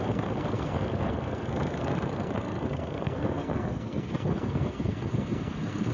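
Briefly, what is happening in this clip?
Motorcycle running at road speed with wind buffeting the microphone, a steady rushing noise with the engine underneath.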